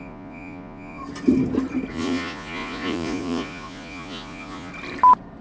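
A loud rush of water-like noise that starts about a second in and lasts about four seconds. It ends in a short, sharp beep and then cuts off suddenly. Before the rush, a faint beep repeats a few times a second.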